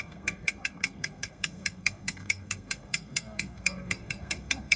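Hand engraving a metal plate: a small hammer tapping a steel graver, about five light metallic taps a second in a steady rhythm.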